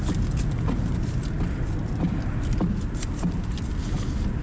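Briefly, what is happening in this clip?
Wind buffeting the fabric of a pop-up ice-fishing tent and rumbling on the microphone, a steady low rumble, with scattered light clicks and taps.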